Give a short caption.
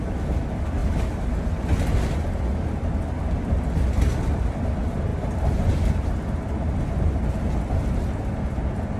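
Steady engine and road rumble inside a motorhome's cab cruising at highway speed, deep and continuous, with a few brief louder noises along the way.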